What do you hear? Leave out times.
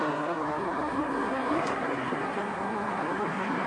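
The GE GEnx engines of a Boeing 747-8 running as it turns onto the runway and lines up.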